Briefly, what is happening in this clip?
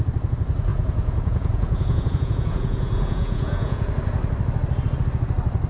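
Motorcycle engine running at low revs with a steady, rapid, even pulse.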